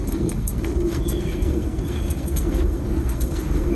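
Husky's paws crunching lightly in snow as it walks, heard as a scatter of short high clicks, with faint short bird chirps repeating about once a second over a steady low rumble.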